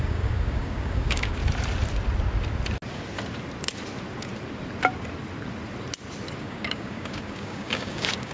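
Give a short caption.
Dry sticks clicking and knocking together in irregular sharp clicks as they are handled and sorted by hand, over the steady hiss of a flowing river.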